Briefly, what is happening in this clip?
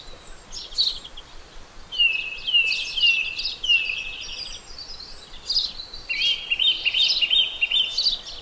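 Birds chirping and singing: quick series of short, falling chirps and trills, overlapping and repeating, over a steady faint hiss.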